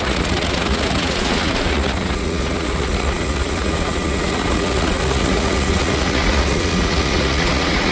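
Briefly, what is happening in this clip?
Helicopter in flight with its doors off: steady, loud rotor and turbine noise over a constant rush of wind through the open cabin.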